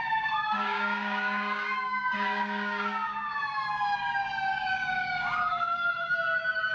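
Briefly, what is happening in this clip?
Several emergency-vehicle sirens wailing at once, their pitches rising and falling out of step with one another.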